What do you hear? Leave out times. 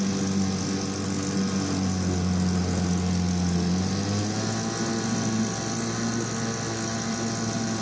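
Buccaneer Gale two-stroke outboard motor running in a test tank, its propeller churning the water.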